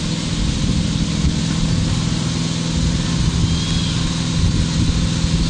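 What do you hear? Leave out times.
Engine of a miniature railway locomotive running steadily as it approaches, its hum growing slightly louder.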